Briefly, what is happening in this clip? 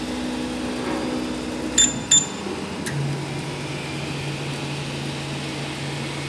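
HORI Z300 FDM 3D printer resuming its print after a power cut.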